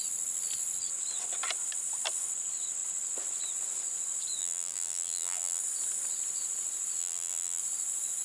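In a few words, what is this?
insects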